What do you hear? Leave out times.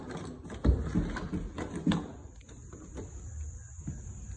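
Footsteps and the knocks and clatter of a glass back door being opened.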